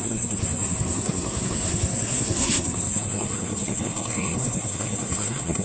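A small engine running steadily in the background, a fast even low pulse, with a continuous high-pitched whine above it and a brief click about halfway through.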